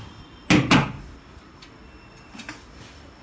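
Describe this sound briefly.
Knocks and clacks of metal and wood as the gas-spring strut of an Ebco bed-lift mechanism is worked onto the stud of its hinge bracket. There are a few light taps.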